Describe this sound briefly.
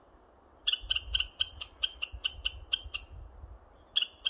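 American red squirrel chattering.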